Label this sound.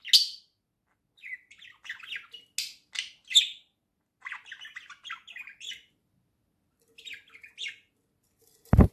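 budgerigar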